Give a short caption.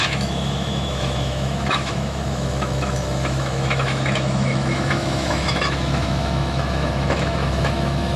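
Tracked excavator's diesel engine running steadily while it works a log grapple.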